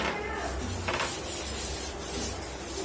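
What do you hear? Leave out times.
Charcoal-drawing tools being handled: scattered sharp clicks and light clinks, with short scratchy strokes between them, over a steady low hum.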